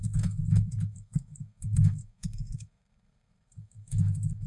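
Laptop keyboard keystrokes: quick runs of typing clicks with dull thumps, broken by a silent pause of about a second in the middle.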